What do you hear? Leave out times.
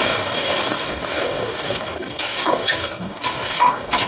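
Fish curry boiling in a metal wok, a steady bubbling hiss.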